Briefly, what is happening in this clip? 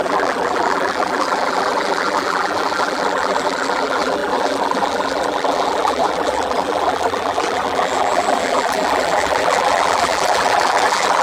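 LGB garden-scale model train, a battery-powered Corpet-Louvet loco hauling coaches, rolling along the track with a steady noise of wheels on rail.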